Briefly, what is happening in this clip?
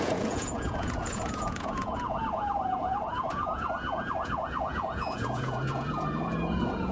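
Police car siren wailing in slow rising and falling sweeps, heard from inside the pursuing patrol car over engine and road noise.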